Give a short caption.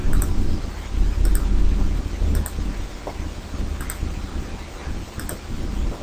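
Computer mouse clicking.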